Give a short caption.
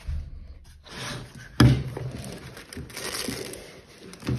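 Handling noise from unpacking: a soft fabric carry pouch, nylon straps and plastic parts rustling and crinkling as they are moved, with a few sharp plastic knocks.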